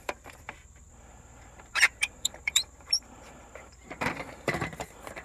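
Scattered clicks and knocks of a telescoping grade rod and its laser receiver being handled and adjusted, with a cluster of sharp clicks and a few short high chirps in the middle and more knocks near the end, over a faint steady high tone.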